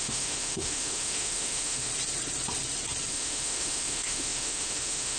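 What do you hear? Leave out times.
Chicken pieces and chorizo slices sizzling steadily in hot olive oil in a frying pan, with a handful of sharp clicks.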